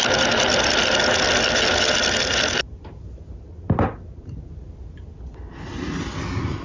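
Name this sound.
rattle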